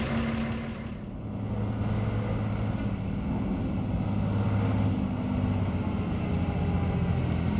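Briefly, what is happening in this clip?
DAF truck engine and drivetrain running.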